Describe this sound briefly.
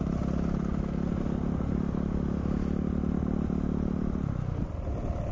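Single-cylinder engine of a KTM 690 Enduro R dirt bike heard from the rider's helmet camera while riding a dirt track.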